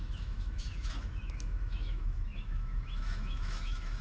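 Birds chirping in repeated short calls and quick falling notes, with a thin held whistle in the second half, over a steady low rumble.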